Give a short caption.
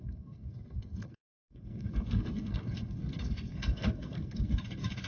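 Inside a moving car on a rough, broken road: steady low road and engine noise with frequent knocks and rattles as the car goes over the uneven surface.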